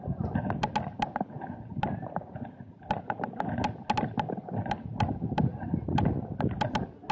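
Busy pedestrian street crowd: a murmur of many voices, cut by frequent sharp, irregular clicks and knocks, several a second.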